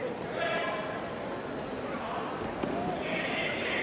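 Indistinct voices calling out and chattering, echoing in a large sports hall, with a few faint thumps.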